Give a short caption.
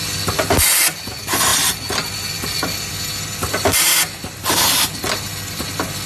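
HR-USB01 USB cable crimping and soldering machine running.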